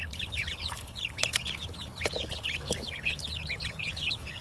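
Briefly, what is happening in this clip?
A flock of five-to-six-week-old chicks and ducklings peeping continuously, many short high chirps overlapping.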